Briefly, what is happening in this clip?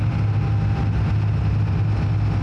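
Ferry boat's engine running loud and steady, heard from on board.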